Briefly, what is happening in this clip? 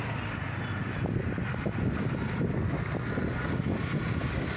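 Motorbike riding along a busy road.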